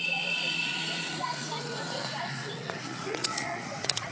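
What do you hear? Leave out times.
Alvis Saracen armoured personnel carrier's Rolls-Royce straight-eight petrol engine running as it drives, its low note falling slowly.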